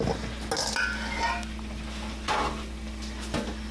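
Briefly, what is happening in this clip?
Metal spoon tossing oiled cauliflower florets in a stainless steel mixing bowl: soft scraping and rustling with several sharp, irregular clinks of spoon on bowl.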